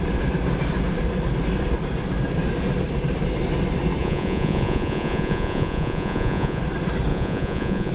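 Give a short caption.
Freight train cars, tank cars and covered hoppers, rolling past close by: a loud, steady rumble and clatter of steel wheels on the rails.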